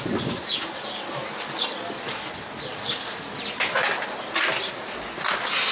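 Small birds chirping in short, repeated notes, joined from about three and a half seconds in by a few sharp clattering strokes.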